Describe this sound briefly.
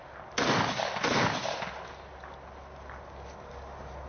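Shotgun fired about a dozen times in quick pairs and singles, each shot a sharp crack with a short ringing tail.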